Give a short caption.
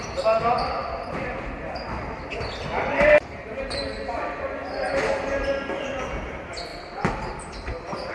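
Basketball game in an echoing sports hall: the ball bouncing on the hardwood floor, with players shouting between plays.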